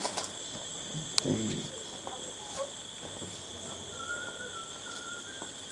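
Rainforest insects, crickets or similar, calling in a steady high-pitched chorus, with a few faint short clicks over it.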